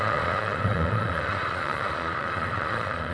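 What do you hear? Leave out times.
Honda CB1000R's inline-four engine running under a steady rush of riding wind, recorded on the moving bike.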